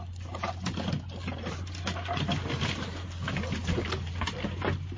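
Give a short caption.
Irregular light clicks and taps, a few of them sharper knocks, over a steady low hum.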